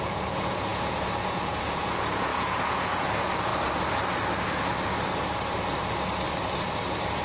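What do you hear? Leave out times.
Steady low hum of a fire engine's diesel idling.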